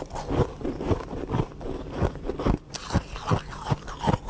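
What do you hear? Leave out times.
Close-miked biting and chewing of a dyed, layered block of compressed powdery ice: a steady run of crisp, crackly crunches.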